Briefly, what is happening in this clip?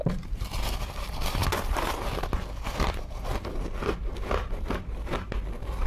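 A person biting and chewing thin pieces of frost ice: a dense run of sharp crunching cracks as the brittle ice breaks between the teeth, with a few louder snaps.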